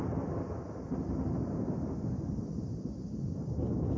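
Thunder: a loud rolling rumble that swells again about three and a half seconds in, then dies away near the end.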